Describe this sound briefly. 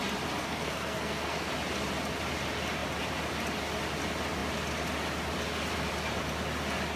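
HDPE pipe shredding and crushing line running: a loud, steady machine noise with a constant low hum underneath.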